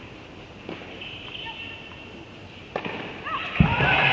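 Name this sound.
tennis rally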